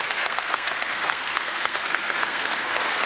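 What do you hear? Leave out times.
A large audience applauding in a reverberant theatre hall, many hands clapping at once.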